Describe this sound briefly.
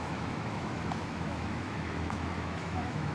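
Steady motor-traffic noise.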